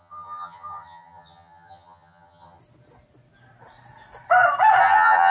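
A rooster crowing once, loud, beginning about four seconds in after a quiet stretch.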